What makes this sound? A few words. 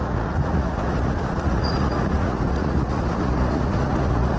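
siren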